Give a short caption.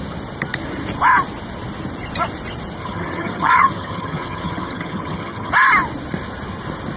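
Red fox barking.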